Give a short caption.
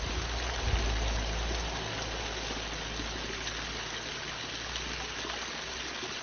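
Small woodland waterfall splashing steadily as thin strands of water fall over a rock ledge into a shallow creek.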